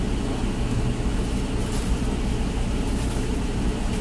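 A steady low hum of background noise, with a few faint light clicks.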